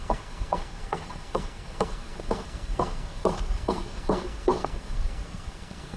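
Hoofbeats of a half-draft horse walking, a steady beat of about two to three steps a second that grows louder as it passes close by and then fades out.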